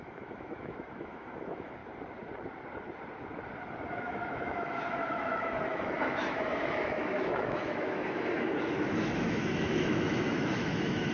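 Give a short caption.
New York City subway train of R160 cars pulling into an underground station.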